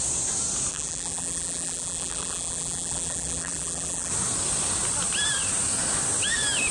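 Three short arched bird calls about a second apart in the second half, each rising and falling in pitch, over a steady high hiss.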